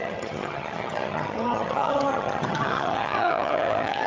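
Field sound of a small-sided football match: faint players' shouts and a few ball kicks. The shouting grows louder near the end as a goal goes in.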